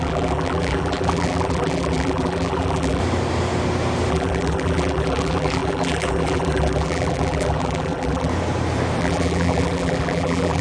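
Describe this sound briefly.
Large excavator's diesel engine running steadily.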